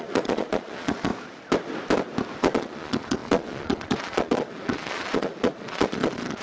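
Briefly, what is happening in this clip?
Aerial fireworks firing in rapid succession.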